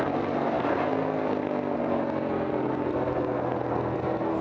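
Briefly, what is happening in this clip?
Horvath Guzzi racing motorcycle's Moto Guzzi V-twin engine heard from on board at racing speed.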